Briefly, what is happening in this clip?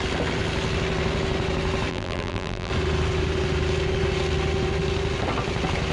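Cat 304 mini excavator's diesel engine running steadily as it digs a trench.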